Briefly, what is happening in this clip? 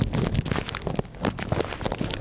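Storm surf breaking and washing over shoreline rocks, a heavy steady rush with wind buffeting the microphone.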